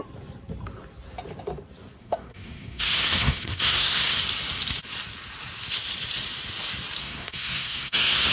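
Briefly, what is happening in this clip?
Fish steaks sizzling on a hot griddle over a campfire.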